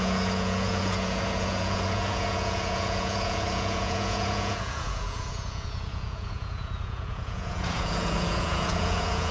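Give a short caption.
Diesel engine of a custom-built off-road wrecker truck running under load as it crawls over sand and rock, its pitch shifting with the throttle, with a high whine that rises, holds and later falls away. The sound changes abruptly several times.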